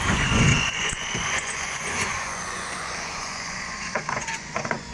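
Scattered metallic clicks and clinks from handwork on a stainless steel boat railing being fitted to a fibreglass deck, over a low background rumble.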